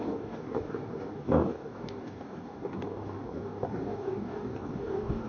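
Electric unicycle tyres rumbling over the planks of a wooden boardwalk, a steady low rumble with a sharp thump a little under one and a half seconds in.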